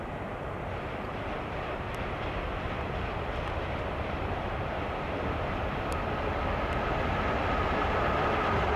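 Czech class 230 electric locomotive hauling a long freight train of open wagons, approaching: a steady rumble of wheels and running gear that grows louder throughout, with a higher-pitched tone coming in near the end.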